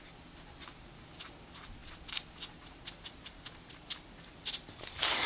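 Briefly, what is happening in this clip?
Light ticks and soft dabbing of a silicone pastry brush working egg wash over shaped dough on a parchment-lined baking sheet.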